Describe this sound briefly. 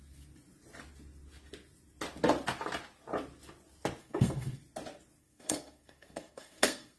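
Kitchen clatter as pans, bowls and utensils are handled at the stove and counter.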